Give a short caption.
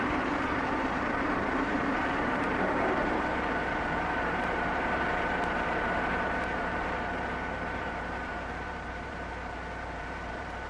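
Vertical turret lathe running: a steady machine hum with a thin, high, steady whine.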